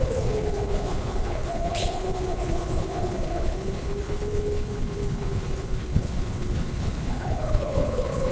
Wolfes howl howling Wolf Pack heulen
Pack, Wolf, Wolfsrudel, Wolves, howl, howling